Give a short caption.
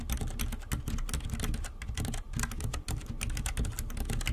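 Keychron K3 low-profile keyboard with unlubed red optical switches being typed on at medium speed: a quick, steady patter of key clacks.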